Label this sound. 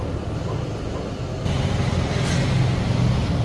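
background noise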